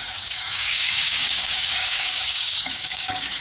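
Butter sizzling and bubbling as it melts in hot olive oil in a frying pan, pushed around with a wooden spatula: a steady hiss with scattered small crackles.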